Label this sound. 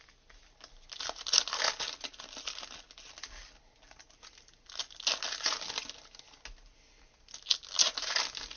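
card pack wrapper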